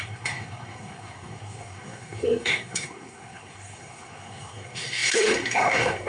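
Steel ladle clinking against a metal pan and oil bowl as spoonfuls of oil are added. There are a few single sharp clinks in the first half, then a quicker run of louder clinks and knocks near the end.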